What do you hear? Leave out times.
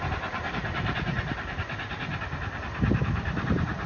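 GWR 57xx-class pannier tank steam locomotive and its train heard going away up the bank.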